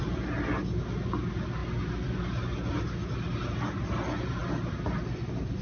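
Yellow wooden pencil scratching faintly on paper as someone draws, over a steady low room hum. The sound begins just after a moment of silence.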